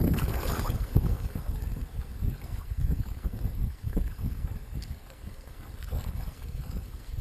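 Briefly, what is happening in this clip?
Double-bladed kayak paddle dipping and pulling through the water in repeated strokes, over a low rumble of water and wind on the hull-mounted microphone.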